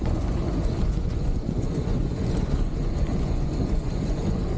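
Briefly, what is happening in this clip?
Wind buffeting the camera microphone and tyres rumbling on a dirt road as a mountain bike coasts downhill.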